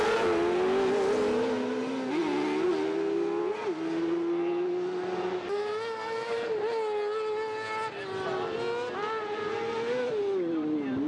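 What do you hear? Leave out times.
Several autocross buggies racing, their engines revving up and down continuously as they brake into bends and accelerate out, with high-revving whines swelling as cars come nearer.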